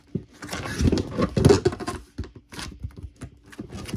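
Thin cardboard promo cards and paper being handled and flipped through by hand: irregular rustling, scraping and light taps, with a short pause about halfway.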